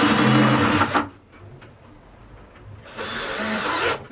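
Cordless drill driving screws into a metal drywall framing profile: two runs of the motor, about a second each, one at the start and one about three seconds in.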